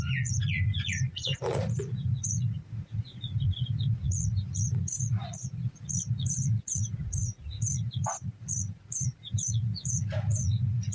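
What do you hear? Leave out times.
Sparrow nestlings cheeping to beg.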